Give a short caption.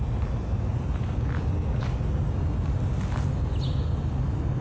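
A horse's hoofbeats in medium walk on soft sand arena footing, heard only as a few faint, irregular clicks over a steady low rumble.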